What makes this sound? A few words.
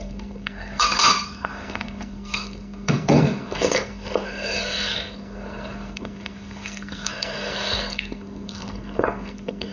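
dishes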